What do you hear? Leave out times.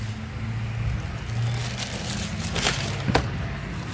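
A car engine running with a steady low hum, with a few light clicks and scuffs of footsteps on grass.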